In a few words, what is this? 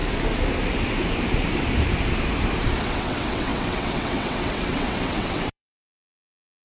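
waterfall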